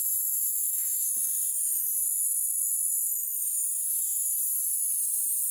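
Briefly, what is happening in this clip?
Steady high-pitched hiss of steam from the small Sipp steam engine setup, with a faint low hum underneath and a couple of soft knocks.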